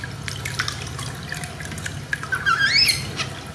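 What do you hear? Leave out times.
Water splashing and dripping into a plastic basin as a baby monkey is washed by hand.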